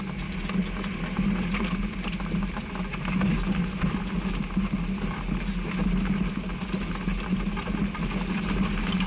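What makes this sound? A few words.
car engine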